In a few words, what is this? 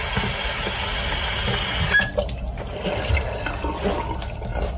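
water tap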